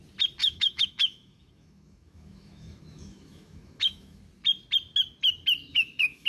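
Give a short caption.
Grey-cheeked bulbul (cucak jenggot) singing in loud bursts of rapid chattering notes, about ten phrases with short pauses between them.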